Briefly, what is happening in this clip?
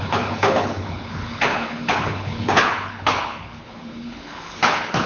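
Hand hammers striking a wooden floor truss and its metal plates during assembly.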